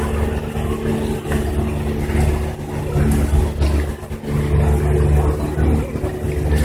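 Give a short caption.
An engine running steadily, a constant low hum over an uneven rumble.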